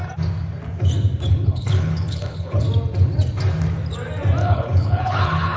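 A basketball dribbled on a hardwood court, a scatter of short knocks, over a low steady hum of the arena. Voices come in near the end.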